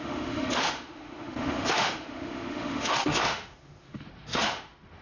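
JOK pneumatic nail gun firing nails into wooden slats. A string of sharp shots roughly a second apart, with a quick pair just past the middle.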